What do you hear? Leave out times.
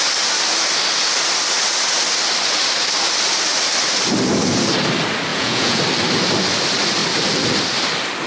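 Heavy rain pouring down while rainwater spouts from the top of a roof drainpipe, a steady hiss of falling water.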